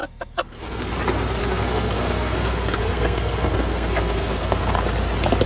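Off-road vehicle driving: a steady low engine rumble under a loud wash of noise that comes in suddenly about half a second in.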